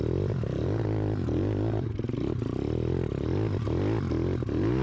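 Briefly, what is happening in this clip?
Pit bike's small single-cylinder four-stroke engine revving under load while climbing a steep hill, its pitch rising and falling again and again as the throttle is worked.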